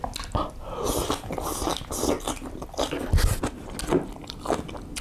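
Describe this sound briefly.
A person chewing and crunching kimchi and rice: a dense run of rapid, wet, crisp crunches and mouth clicks.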